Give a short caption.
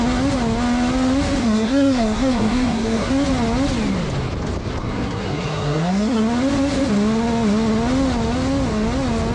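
Yamaha MT-09 three-cylinder motorcycle engine of a kartcross car, heard from inside the cockpit while racing on dirt.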